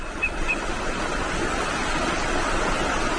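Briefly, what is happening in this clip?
A river running fast and shallow over rocks, a steady rush of water.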